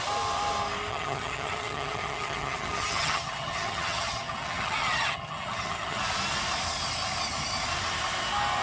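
Electric motors of a Huina 580 RC excavator whining in stop-and-start runs as the boom and arm move, over a steady hiss.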